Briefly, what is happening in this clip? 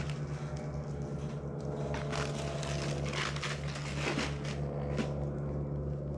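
Snow crunching underfoot, an irregular run of short crackling crunches over a steady low hum.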